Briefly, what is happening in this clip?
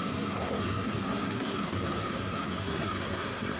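Steady mechanical hum with a thin high whine inside a tower crane's operator cab, from the crane's drive machinery running during a lift.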